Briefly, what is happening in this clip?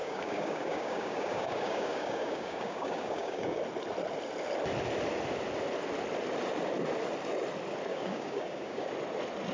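Sea washing against a rocky shore, a steady rush of water with a few swells.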